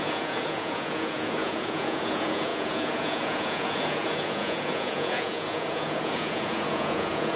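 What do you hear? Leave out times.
YT two-colour printing machine for PE film running: a steady, even mechanical noise from its turning rollers and drying fans, with no pauses.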